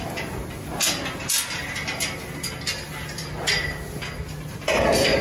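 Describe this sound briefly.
Calves bawling several times in short calls, among scattered sharp knocks.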